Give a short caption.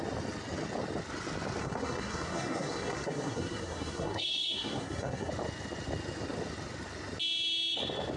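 Motorcycle riding along a road, its engine and wind noise making a steady rough rumble on the helmet microphone.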